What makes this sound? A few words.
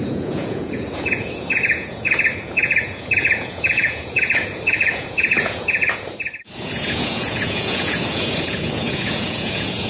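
insect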